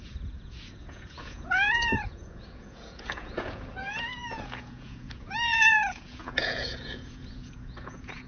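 Orange tabby cat meowing three times, each call rising and then falling in pitch: one about one and a half seconds in, then two more around three and a half and five and a half seconds in, the last the loudest.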